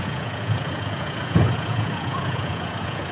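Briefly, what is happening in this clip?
A vehicle engine idling steadily, a low even hum.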